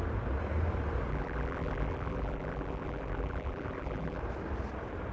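Steady low background rumble and hiss of room noise, with no distinct events.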